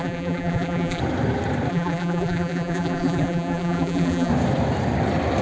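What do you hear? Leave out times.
Steady street traffic noise with a bus engine idling close by.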